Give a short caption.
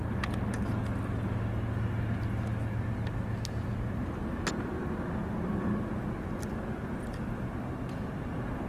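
Union Pacific diesel-electric freight locomotives running as the train moves away, a steady low engine drone that slowly fades, with a few sharp clicks.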